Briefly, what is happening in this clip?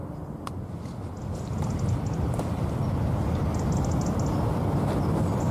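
Steady low outdoor rumble with short, rapid, high-pitched twittering of small birds several times.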